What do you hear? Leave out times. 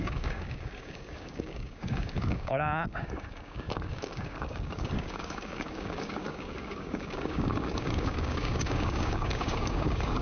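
Wind rushing over the microphone and the rumble of a mountain bike's tyres rolling over a loose, stony trail while riding downhill.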